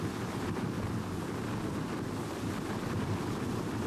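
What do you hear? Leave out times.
Steady noise of a fast motorboat under way: the outboard engine, water rushing past the hull, and wind buffeting the microphone.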